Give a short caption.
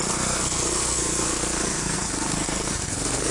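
Trials motorcycle engine working up a climb, its pitch rising and falling repeatedly as the throttle is opened and closed.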